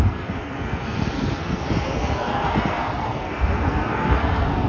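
Outdoor city traffic noise on a busy road bridge: a broad engine rush that swells over a few seconds and fades near the end, over a low rumble.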